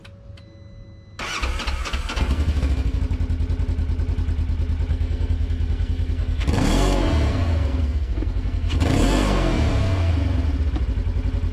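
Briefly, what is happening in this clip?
Stock exhaust of a 2015 Polaris RZR 900's twin-cylinder engine.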